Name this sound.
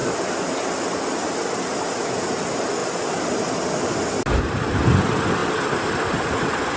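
stream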